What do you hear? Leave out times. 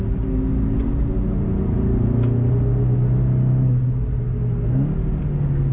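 Onboard sound of a VW Golf 7.5 GTI TCR's turbocharged 2.0-litre four-cylinder engine, heard inside the cabin.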